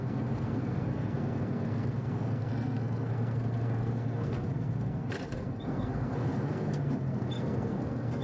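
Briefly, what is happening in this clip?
Vintage Fiat truck diesel engine running, heard in the cab, its pitch rising and falling as the driver double-clutches through the gears and the range reducer. A few sharp clunks stand out.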